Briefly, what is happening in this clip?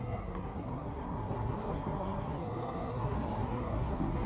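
Heavy lorries driving past close alongside a moving bicycle.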